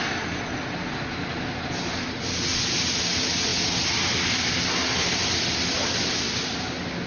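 Industrial sausage link-cutting machine running with a steady hum. A loud, even hiss comes in about two and a half seconds in and fades away near the end.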